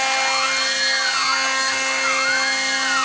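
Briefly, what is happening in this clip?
CNC router spindle with an end mill climb-milling aluminium plate at a 0.5 mm depth of cut and 635 mm/min feed, while an air-blast nozzle hisses onto the cut to clear chips. Over a steady spindle whine.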